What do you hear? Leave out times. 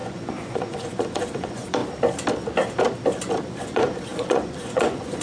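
Screwdriver driving a screw into the sewing machine's metal base plate.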